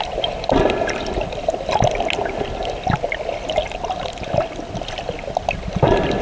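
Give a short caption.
Sea water heard from a camera held underwater: a steady, muffled gurgling wash with scattered sharp clicks and pops throughout.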